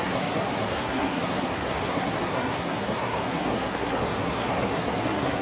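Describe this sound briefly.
Steady rushing noise of strong wind mixed with the wash of surf, with the wind buffeting the microphone and giving a rough, fluttering low rumble.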